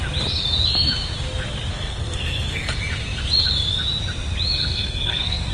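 A songbird singing several high, sliding whistled phrases in the woods, over a steady low rumble.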